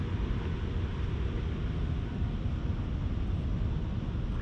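Steady low rumble with a hiss above it: outdoor background noise with no clear single source.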